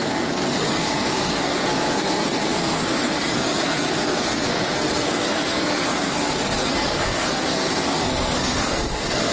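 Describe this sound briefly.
WashTec SoftCare 2 Pro car wash dryer blowers running at the drying stage: a loud, steady rush of air with a steady whine, as the top dryer nozzle passes over the car.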